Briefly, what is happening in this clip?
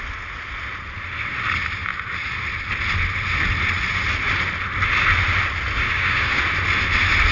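Skis hissing and scraping over packed, groomed snow while skiing downhill, with wind rumbling on the microphone.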